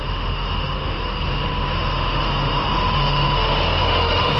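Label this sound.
freight train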